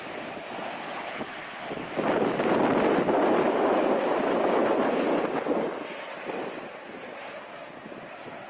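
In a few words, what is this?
jet airliner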